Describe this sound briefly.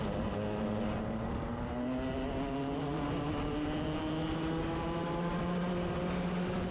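Club100 racing kart's 100cc two-stroke engine at race pace, heard from on board.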